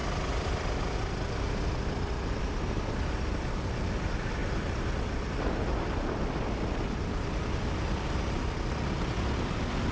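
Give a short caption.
Rental kart's engine running at racing speed, its pitch rising and falling through the corners and straights, heard through heavy wind rumble on a kart-mounted camera, with a few louder gusts.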